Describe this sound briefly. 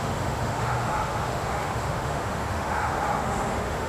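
Outdoor ambience.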